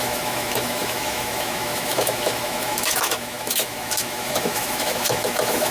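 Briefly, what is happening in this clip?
Scattered clicks and taps as a cordless impact driver's plastic housing is handled and its case screws are taken out and set down, over a faint steady hum.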